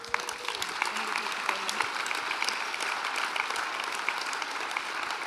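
Audience applauding: many hands clapping in a steady, dense patter that starts suddenly and holds through.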